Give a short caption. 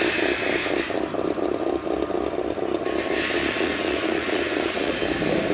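Small electric motor and gearing of an HO-scale model carousel whirring as it turns, with a fast, even clatter.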